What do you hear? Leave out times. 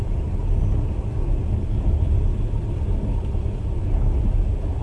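Steady low running noise of a passenger train in motion, heard from inside the carriage: wheels on rails and the carriage's rumble.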